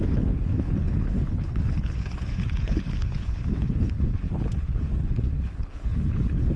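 Heavy wind buffeting on a helmet-mounted camera's microphone, a dense low rumble, as a hardtail mountain bike rolls along a loose gravel track. It drops away briefly about five and a half seconds in.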